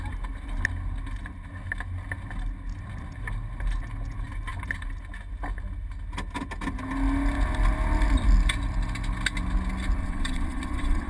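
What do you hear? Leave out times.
A rally car's engine heard from inside the cabin, pulling away and revving up and down through the gears on a gravel track, with many short knocks and clatters from the car over the rough surface.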